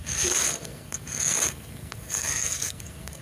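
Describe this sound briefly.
A stick of sidewalk chalk scraping over concrete pavement in many short, irregular strokes as letters are written.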